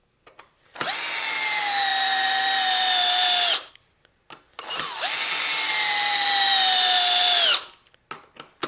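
Blue Ridge 12V cordless drill driving two-and-a-half-inch wood screws into wood. Its motor whine comes in three runs, starting about half a second in, about four and a half seconds in and about eight and a half seconds in. In each run the pitch sags slowly as the screw goes deeper and the motor loads, then stops suddenly. A few small clicks fall in the pauses between screws.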